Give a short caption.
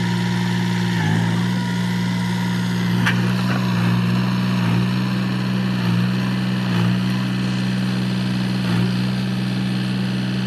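Tractor diesel engine idling steadily, with brief dips in its note several times.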